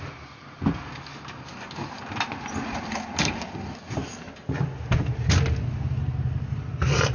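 Scattered knocks and clicks of handling, with a low steady hum coming in about four and a half seconds in.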